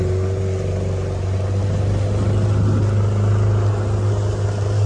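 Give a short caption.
Small boat's 15 hp outboard motor running at a steady pitch while underway.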